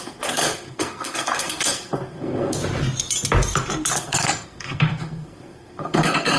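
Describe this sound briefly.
Metal kitchen utensils clattering and clinking against each other and against dishes, in three separate bursts of clinks.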